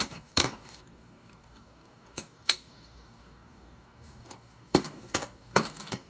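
A scattering of sharp mechanical clicks and knocks: three in quick succession at the start, two around the middle and five near the end, from handling the scooter's key-operated seat latch.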